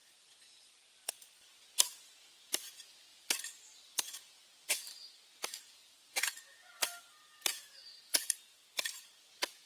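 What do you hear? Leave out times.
A small hammer and metal digging tool chipping into dry earth.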